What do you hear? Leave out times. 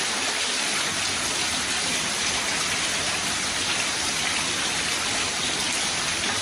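Outdoor rain-style shower running, its water falling and splashing steadily onto the floor below.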